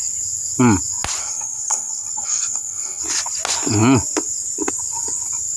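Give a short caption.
Steady high-pitched insect chorus, like crickets in grass.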